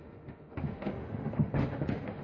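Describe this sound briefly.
Aerial fireworks bursting.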